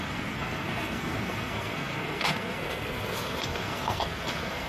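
Sharp clicks and light knocks from ceiling fan parts being handled during reassembly: one sharper click about two and a half seconds in, then a few lighter ones including a quick pair near four seconds, over a steady background hum.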